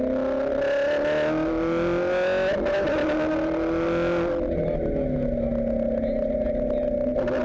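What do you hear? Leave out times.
Ferrari F430 GT race car's V8 engine, heard from inside the cockpit, pulling hard on track.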